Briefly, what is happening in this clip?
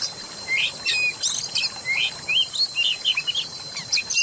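Forest birdsong: many birds chirping and trilling in quick, overlapping phrases, with a steady high-pitched tone underneath and a faint wash of running water.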